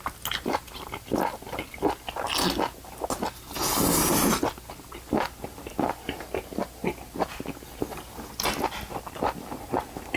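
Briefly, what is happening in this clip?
A person biting and chewing grilled octopus close to the microphone: many quick wet mouth clicks.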